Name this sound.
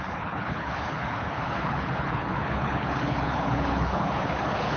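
traffic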